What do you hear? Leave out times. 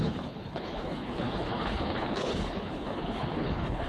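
Many fireworks and firecrackers going off: a continual rumble and crackle of distant bursts.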